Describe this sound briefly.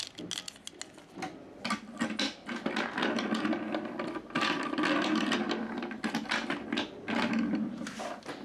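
Fisher-Price Thomas Wooden Railway engines pushed by hand along a wooden track: wooden wheels rumbling and rattling on the wood, with many clicks and clacks.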